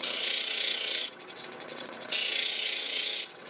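An opal being ground against a lapidary wheel, making two rasping strokes of about a second each, roughly two seconds apart, with a fast ticking between them.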